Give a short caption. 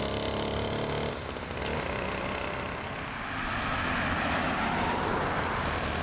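Small two-stroke engine of a motorized bicycle with a jackshaft gear kit, running under way as the bike is ridden along a street.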